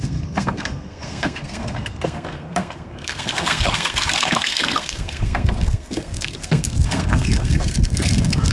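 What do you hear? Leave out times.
Freshly caught mackerel flapping and slapping on a small boat's fibreglass deck.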